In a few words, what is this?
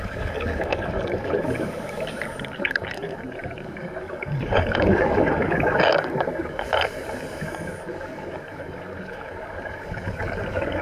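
scuba bubbles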